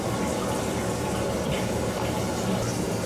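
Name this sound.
water pipe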